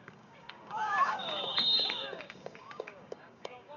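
Shouting voices from the sideline and crowd swell up about a second in, and a referee's whistle sounds for about a second in the middle, blowing the play dead. Scattered sharp knocks are heard throughout.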